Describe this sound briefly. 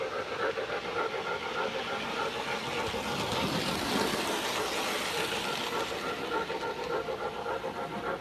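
O gauge model trains running on the layout: a steady humming drone with rapid rhythmic pulsing.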